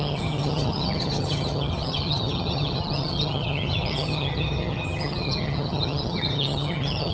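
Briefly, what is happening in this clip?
Many birds chirping and calling together, a dense irregular chorus of short high chirps, over a steady low background hum.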